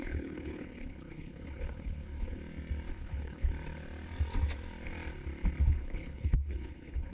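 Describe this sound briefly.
Honda CRF150F's single-cylinder four-stroke engine running and revving up and down on a rough trail, heard through a helmet-mounted camera, with frequent low buffeting thumps on the microphone.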